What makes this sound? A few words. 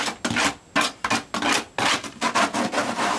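concrete scooping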